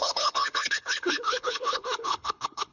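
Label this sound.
laughter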